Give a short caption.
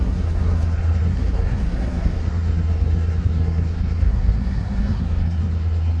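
Diesel locomotive's engine running loud as it rolls past close by, with a few sharp clanks from the running gear early on.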